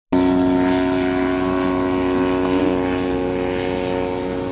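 Radio-controlled model airplane in flight, its engine and propeller running at a steady pitch. The sound cuts in suddenly about a third of a second in and slowly grows a little quieter.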